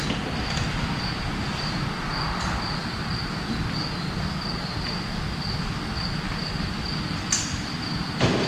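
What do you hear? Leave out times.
A few knocks and taps as a roof-mounted sun visor is lifted onto a pickup's cab roof and set in place.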